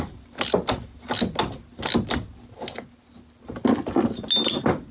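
Ratchet wrench worked back and forth in short clicking strokes, threading a part down onto a chainsaw crankshaft. The strokes come about every 0.7 s, pause briefly, then pick up faster and louder near the end with a sharp metallic clink.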